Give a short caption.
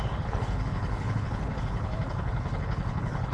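A motorbike engine idling steadily close by.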